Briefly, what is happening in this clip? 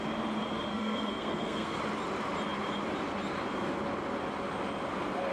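Jet engines of an Airbus A320-family airliner climbing out after takeoff: a loud, steady roar that slowly grows louder.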